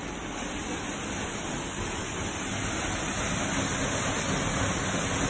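Harvested rainwater pouring down into a recharge well under a metal grate: a steady rushing splash of falling water, recharging the groundwater.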